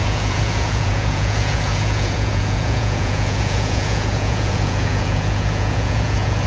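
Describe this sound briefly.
Steady low drone of the engine driving the sand-unloading pump, running without change, with water hissing and splashing from hoses as sand is washed into slurry.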